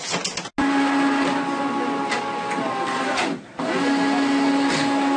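Multifunction printer running: a steady mechanical whir with a held hum, which stops for a moment about halfway and then starts again. A few sharp clicks come before it in the first second.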